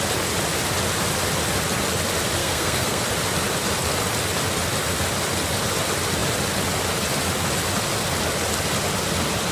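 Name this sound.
stream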